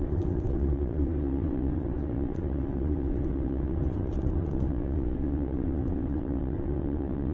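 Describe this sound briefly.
Steady road and engine noise of a car driving at highway speed, heard inside the cabin.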